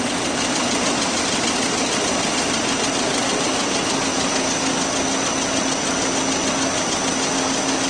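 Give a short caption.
SimSun Apollo-80FCV folder gluer running in production.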